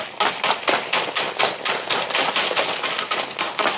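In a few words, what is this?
sesame threshing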